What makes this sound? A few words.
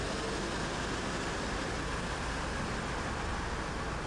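traffic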